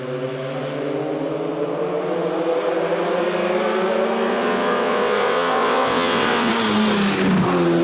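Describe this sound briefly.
Peugeot 106 hill-climb race car's engine pulling hard under full throttle, its pitch climbing through each gear and dropping back at each gear change, with lifts and downshifts for the bends. Several passes are cut together, each starting abruptly.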